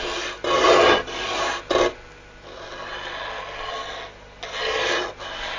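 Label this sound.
rasping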